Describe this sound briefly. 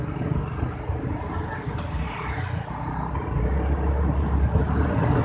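Wind rushing over the microphone with the low, steady rumble of a motorbike being ridden through light city traffic.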